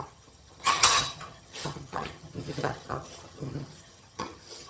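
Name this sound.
hand tools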